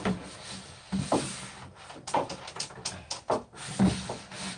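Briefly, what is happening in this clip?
Handling noises: objects and a power cord being placed and shifted on top of a shelf unit, with scattered light knocks and rubbing.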